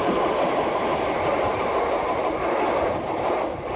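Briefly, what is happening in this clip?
Class 350 electric multiple unit trains running through the station, with wheels rumbling and clattering on the rails.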